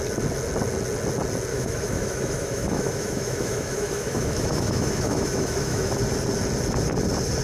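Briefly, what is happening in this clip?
Wind rushing over a bike-mounted camera's microphone with tyre and road noise from a road bicycle descending at speed.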